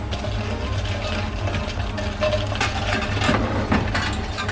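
Wooden chopsticks tossing crisp homemade potato chips in a stainless steel bowl: light clinks against the metal and crackly rustling of the chips, over a steady low hum.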